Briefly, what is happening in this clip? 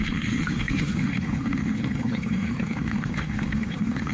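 A scuba diver's regular breathing through a regulator, heard underwater.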